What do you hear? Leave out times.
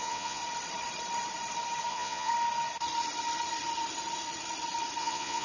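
Horizontal band sawmill running, its blade cutting lengthwise through a large log: a steady high whine over a hiss.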